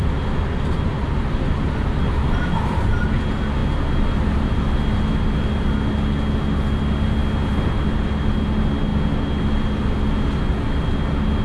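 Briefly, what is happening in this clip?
Steady running rumble inside a JR West 223-series electric multiple-unit train, heard from the passenger cabin.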